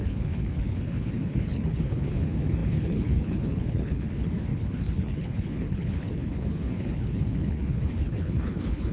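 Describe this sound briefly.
Steady low rumble of wind and surf.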